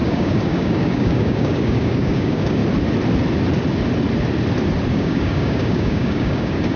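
Motorcycle at road speed: a loud, steady rush of wind, engine and tyre noise that holds unchanged throughout.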